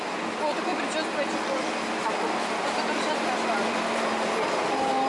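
Steady hum inside a metro train carriage standing at the platform with its doors open, under the chatter of passengers getting on.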